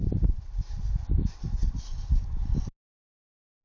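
Wind buffeting the Reolink Argus Eco Ultra security camera's built-in microphone: a loud, irregular low rumble with sharp crackles. It cuts off abruptly about three seconds in.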